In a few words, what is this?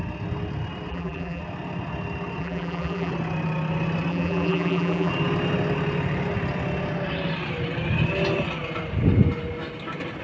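backhoe loader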